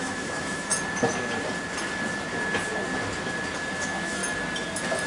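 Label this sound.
spoon and bowl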